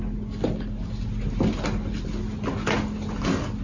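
Steady low room hum with about five soft, short knocks and shuffles spread through, the kind made by people stepping and moving close to the microphone.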